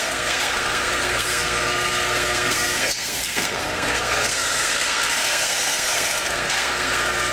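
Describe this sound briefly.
Delta weigher bagging machine running.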